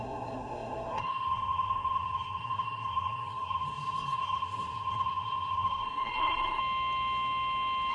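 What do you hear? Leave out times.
Emergency Alert System tones over FM radio.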